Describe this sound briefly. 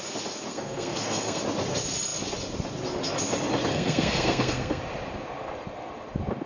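A cream-and-red JNR-style limited-express electric train passing close by on a curve: a level-crossing warning bell rings.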